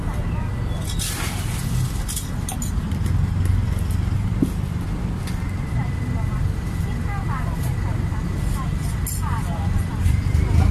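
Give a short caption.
Background chatter over a steady low rumble of road traffic, with scattered clinks of spoons, jars and glasses and a few bursts of hiss.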